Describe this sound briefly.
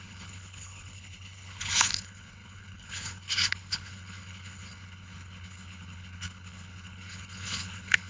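Snowmobile engine idling steadily, with repeated bursts of crunching and scraping in packed, slushy snow around the stuck sled.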